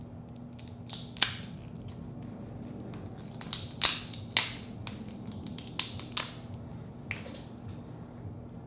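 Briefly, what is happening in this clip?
Cooked crawfish shell being cracked and peeled apart by hand.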